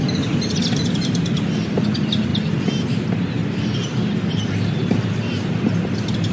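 Small birds chirping and twittering in quick, short calls over a steady low background rumble, with a couple of faint taps.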